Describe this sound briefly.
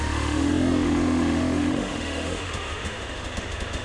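Enduro motorcycle engine running at a steady idle.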